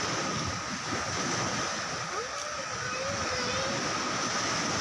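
Sea waves washing on a rocky shore, a steady wash of noise, with a steady high-pitched drone over it.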